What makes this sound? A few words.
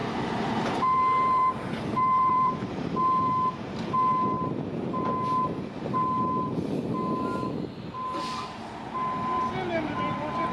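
truck engine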